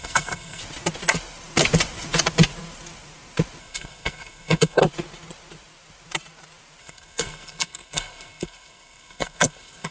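Sparse, quiet plastic clicks and light knocks, spaced irregularly and loudest in the first half: a plastic pry tool working at the hinge edge of a laptop's plastic case, then the lid being closed and the laptop handled on the table.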